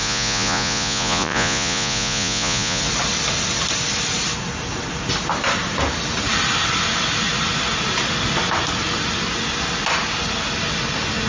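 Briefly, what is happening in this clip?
Multi-head ultrasonic plastic welding machine for car instrument panels cycling: a steady hiss with several sharp clicks and clacks scattered through as its pneumatically driven welding heads move.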